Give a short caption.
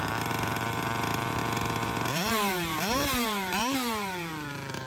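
The HPI Baja 5T's 30.5cc full-mod Zenoah two-stroke engine with a DDM Dominator pipe, blipped again and again so the pitch sweeps up and falls back.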